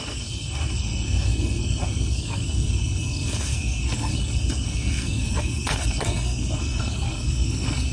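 Crickets chirping in a steady night chorus, with two sharp clicks about five and a half seconds in.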